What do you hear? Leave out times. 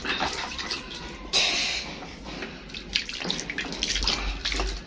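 Water splashing and dripping in a plastic basin as a toddler's hair is washed by hand: irregular splashes as wet hair is scrubbed and water is scooped over it.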